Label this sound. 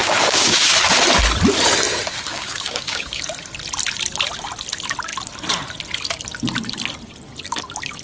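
water splashing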